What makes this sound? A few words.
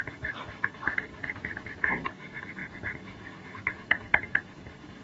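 pencil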